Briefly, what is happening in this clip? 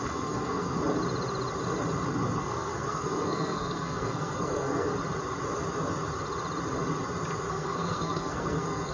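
Steady outdoor background noise.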